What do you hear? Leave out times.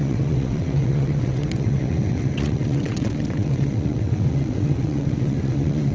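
Steady low hum of supermarket refrigerated freezer cases.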